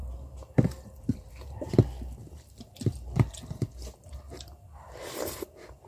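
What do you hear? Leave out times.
Close-up mouth sounds of a person chewing a hand-fed mouthful of rice and fish curry.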